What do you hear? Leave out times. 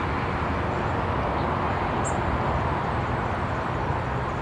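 Metro Trains Melbourne electric suburban train approaching along the line, a steady running rumble that grows louder as it nears. A few short high bird chirps sound now and then over it.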